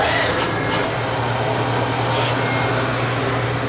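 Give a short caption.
Automated liquid-dispensing machine running: a steady mechanical whir over a constant low hum.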